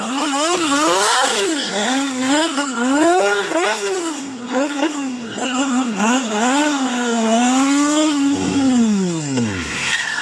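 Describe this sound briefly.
High-revving racing-type engine revved up and down over and over in quick rises and falls of pitch.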